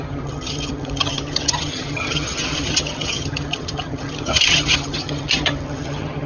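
Scattered light clicks and taps of a small pocket pry bar and fingers working the wastegate control-line fitting on a Holset turbocharger, over a steady low hum.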